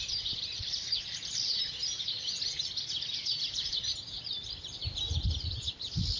Loudly sparkling sparrows in early spring.